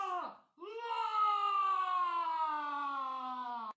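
A woman's voice, a puppeteer voicing a giant, giving a short cry and then one long drawn-out wailing call whose pitch falls steadily before cutting off sharply near the end.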